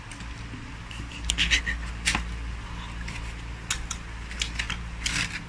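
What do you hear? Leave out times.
Crisp, irregular cracks and clicks of crunchy deep-fried small birds being torn apart by hand, with a steady low hum underneath.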